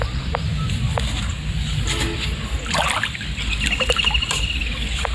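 Outdoor ambience: a steady low rumble, as of wind on the microphone, with a few sharp ticks and a short, rapid, high-pitched trill about three and a half seconds in.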